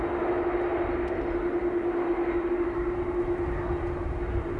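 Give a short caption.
Four General Electric CF6 turbofans of a Boeing 747-400 running at taxi power: a steady whine over a low rumble.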